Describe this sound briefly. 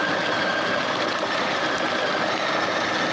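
Electric food processor motor running at a steady pitch, puréeing a dark liquid mixture of cooked vegetables and sauce ingredients.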